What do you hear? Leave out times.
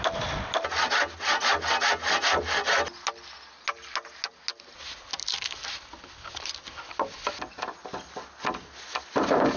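Hammer blows on timber, driving nails and a steel timber staple into wooden beams, in runs of quick, sharp strikes with wood-working noise between them.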